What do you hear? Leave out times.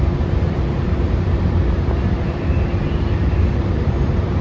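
Interior running noise of an NSW TrainLink Oscar H set electric train in motion: a steady low rumble with a constant hum over it and a few faint ticks.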